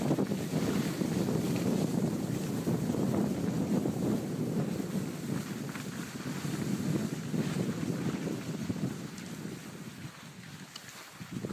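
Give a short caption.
Wind rushing and buffeting over a handheld phone's microphone during a downhill ski run, a rough, fluctuating rumble.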